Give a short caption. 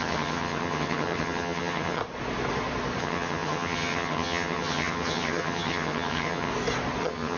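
Meat cleaver chopping raw chicken on a thick wooden chopping block: sharp, irregular chops, sometimes several in quick succession. Underneath is a steady, loud background hum.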